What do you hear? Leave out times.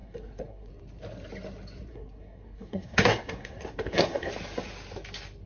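Kitchen prep sounds: containers knocking and clicking on a countertop, soy milk poured from a carton into a plastic container, and a resealable bag rustling as seeds are scooped out.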